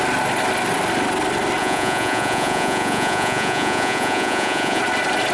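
Eurocopter Dauphin rescue helicopter hovering close by: steady, loud rotor and turbine noise with a high whine held on one pitch.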